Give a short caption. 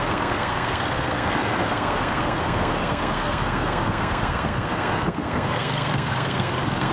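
Steady, loud city road traffic, with a few short horn toots.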